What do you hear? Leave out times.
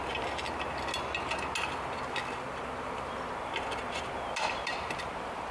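Light metal clicks and clinks from hand-fitting a scooter's front wheel and axle bolt into the fork.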